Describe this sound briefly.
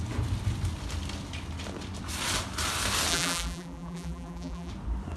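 Ferret and kitten scrambling over plastic sheeting and artificial turf: irregular bursts of rustling, crinkling and scratching.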